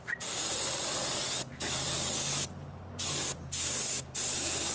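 Small gravity-feed detail spray gun on compressed air spraying paint: a loud hiss in about seven short bursts as the trigger is pulled and released between passes.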